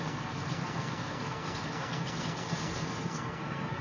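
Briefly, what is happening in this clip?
GoWISE 5.8-quart air fryer running with a steady fan hum while it cooks.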